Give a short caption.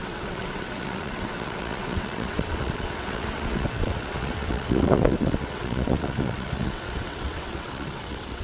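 Vehicle driving slowly on a dirt track: a steady engine and road rumble.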